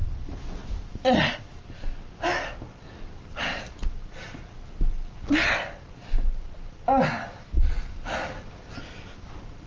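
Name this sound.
human cry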